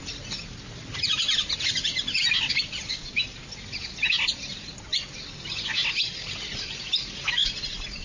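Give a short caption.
Small birds chirping: short high calls scattered throughout.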